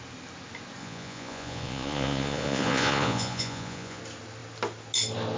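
A motor vehicle passes by, its engine rising to a peak about three seconds in and then fading. Near the end come two sharp knocks as a ceramic bowl is set down on a wooden table.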